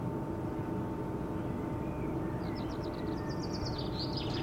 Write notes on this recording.
fresh spring day, noise of chairlift motor, wind-whipped ropes of flagstaffs, singing birds, tourists, the city, the country & me: may 6, 2011